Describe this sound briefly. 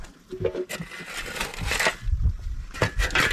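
Hand working wet mud into the joints of a stone-and-mud wall.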